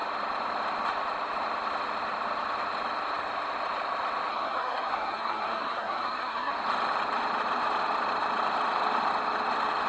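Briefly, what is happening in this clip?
Mini lathe running with a steady whine from its motor and gearing as it turns a metal bar with an MGMN200 grooving insert.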